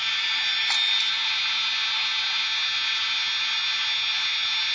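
Blaux wearable neck fan's small battery-powered fans running on high, a steady high-pitched whirring whine, with a small plug-in desk fan also running. A short beep sounds about a second in as the infrared temperature gun takes a reading.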